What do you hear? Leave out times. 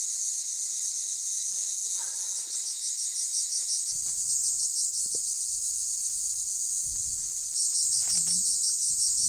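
A loud chorus of insects.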